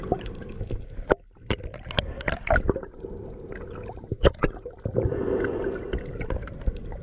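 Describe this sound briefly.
Water gurgling and sloshing as heard from a camera in the water, with many irregular clicks and pops.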